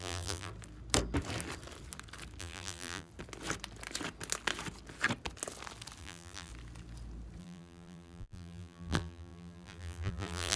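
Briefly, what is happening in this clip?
Hands squishing, folding and stretching a large lump of glossy slime, giving rapid sticky crackles and pops.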